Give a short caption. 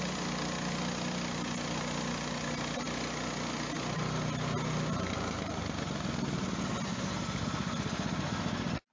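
Range Road RR5022a portable bandsaw mill running steadily, its engine driving the band blade through a log lengthwise.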